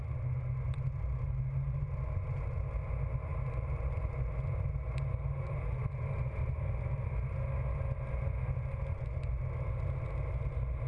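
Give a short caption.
Steady rush of wind buffeting the microphone over the running noise of a chase vehicle driving fast across wet beach sand, with a low hum underneath.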